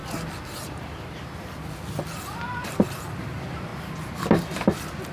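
Cleaver slicing beef kidney on a thick wooden chopping board: the blade knocks sharply against the wood several times in the second half, the loudest two close together near the end.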